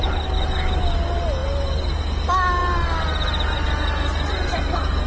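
A single sharp firework bang right at the start. Then a lull with faint, drawn-out, falling voice-like calls, and faint insects in the background.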